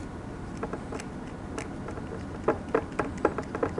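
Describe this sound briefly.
Light clicks and ticks of a small screwdriver turning the screws of a metal D-sub connector housing.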